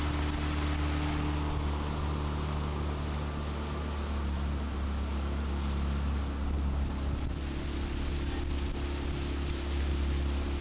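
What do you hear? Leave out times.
Jon boat's outboard motor running under way, a steady engine note with water rushing and splashing along the hull.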